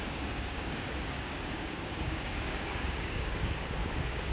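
Waterfall rushing: a steady, even wash of noise with a strong low rumble underneath.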